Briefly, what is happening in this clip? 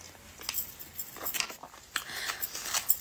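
A woman's short rising vocal hum of enjoyment while eating, cut off by a sudden moment of total silence; after it, quiet eating noises with a few faint clicks.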